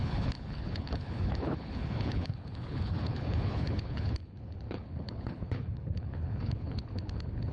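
Fireworks shells bursting with a string of sharp bangs and crackles, the loudest reports in the second half, over a steady rush of wind on the microphone and surf.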